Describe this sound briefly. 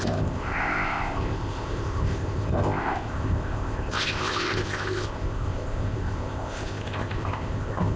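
Aquarium water being scooped and poured.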